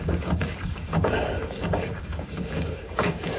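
Gloved hands working a brass tub drain pipe at its slip-nut joint: low, irregular rustling and scraping, with one sharp click a little before the end.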